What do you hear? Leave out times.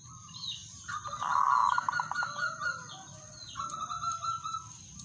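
Male zebra dove (perkutut) cooing in repeated phrases of rapid, staccato coos.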